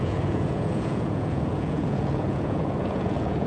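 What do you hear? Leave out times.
Helicopter flying overhead.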